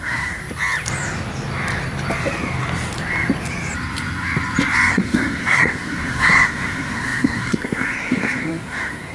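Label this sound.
crow, water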